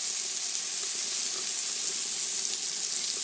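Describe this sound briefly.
Pork chops sizzling steadily on a charcoal grill, an even high hiss that holds without a break.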